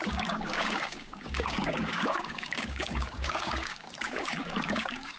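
Double-bladed kayak paddle stroking through lake water, each blade dipping and splashing with water dripping and trickling off it, in an uneven rhythm.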